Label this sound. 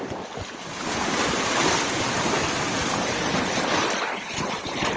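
bow wave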